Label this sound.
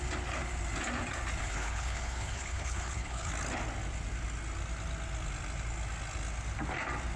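excavator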